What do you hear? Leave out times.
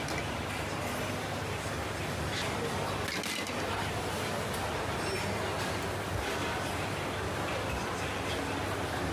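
Hawker-stall kitchen background.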